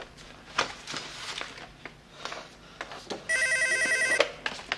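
Papers and a cardboard folder rustling and flipping on a desk. Then, about three and a half seconds in, a telephone gives one loud ring lasting about a second.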